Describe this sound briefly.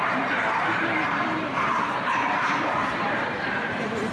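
Crowd chatter in a dog show hall.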